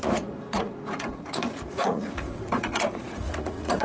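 Aviation snips cutting through an aluminium downspout: a run of short, sharp metal snips as the blades close, about a dozen at an uneven pace of two or three a second.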